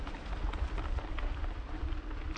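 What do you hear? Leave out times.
Bicycle tyres rolling over dry fallen leaves and twigs on a forest trail.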